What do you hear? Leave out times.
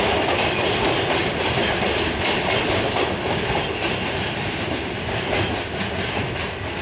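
Container freight train rolling past, its wagon wheels clicking rapidly and steadily over the rail joints.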